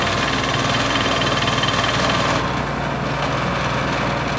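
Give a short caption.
A Shopsmith motor spins an abrasive sanding disc with a steady hum.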